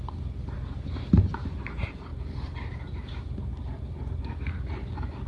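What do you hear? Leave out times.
A four-week-old puppy and a Bernese Mountain Dog play-biting.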